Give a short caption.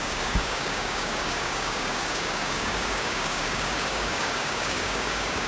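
Steady rain falling, an even hiss with a few sharp ticks scattered through it.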